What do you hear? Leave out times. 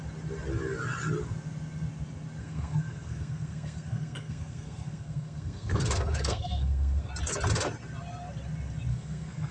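Engine and road noise inside a moving van's cabin, a steady low drone while driving.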